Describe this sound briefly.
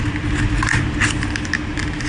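Paperboard of a cardboard cockroach trap being folded and pressed into shape: scattered crinkles and sharp creasing clicks, a few louder ones, over a low steady hum.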